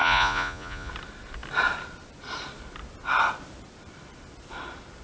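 A person breathing hard: a loud gasping breath at the start that falls in pitch, then heavy breaths about every second that fade toward the end.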